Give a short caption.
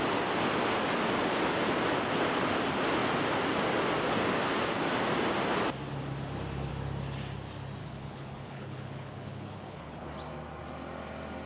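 Reservoir water overflowing a concrete spillway: a loud, steady rush of white water.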